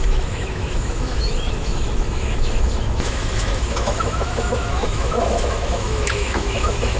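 Chickens clucking over a steady low rumble and a thin, steady high-pitched tone.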